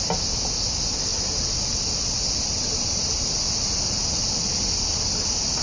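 Steady high-pitched chirring of insects, with a single faint click just after the start.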